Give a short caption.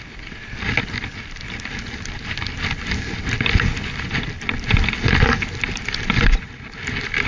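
Skis running through deep powder snow, heard from the skier's own action camera.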